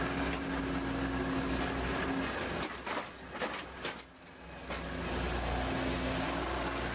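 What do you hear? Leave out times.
Volvo crawler excavator's diesel engine running steadily under work as it loads a dump truck.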